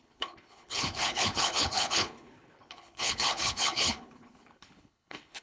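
A 10-inch half-round hand file rasping across forged steel held in a vise, cutting filed lines in two runs of quick, short back-and-forth strokes. A single light knock near the end.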